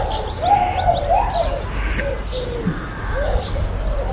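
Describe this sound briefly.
Small birds chirping: many short, high calls scattered throughout.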